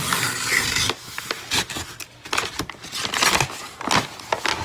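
Plastic postal satchel being torn open and handled: a continuous rip for about the first second, then scattered crinkling and rustling.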